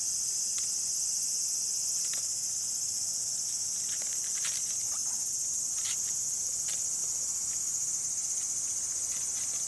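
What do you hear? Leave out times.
Steady, high-pitched chorus of insects.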